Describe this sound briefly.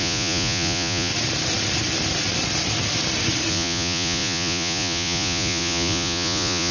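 Atta chakki grain mill (pulverizer type) running steadily while cracking maize, a loud, even machine noise with a steady hum.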